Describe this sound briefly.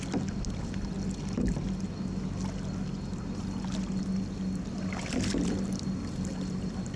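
Canoe being paddled.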